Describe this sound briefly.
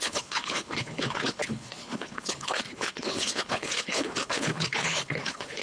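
Close-miked mukbang eating sounds: slurping and chewing strips of gongcai (tribute vegetable) in chili oil, with many quick wet mouth clicks.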